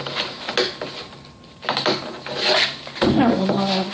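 Handling noise from a toy wrestling championship belt being taken off and laid on a wooden table: a few sharp clicks and knocks with rustling between them.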